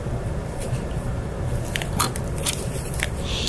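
Scattered light clicks and taps of a CPU heatsink being set down and seated onto its mounting posts by gloved hands, most of them in the second half, over a steady low hum.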